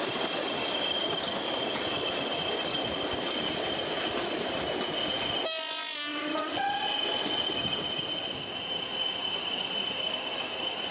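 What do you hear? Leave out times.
Two English Electric Class 20 diesel locomotives, 20118 and 20227, working hard in tandem at the head of the train, heard from a carriage behind them together with the clatter of wheels over rail joints.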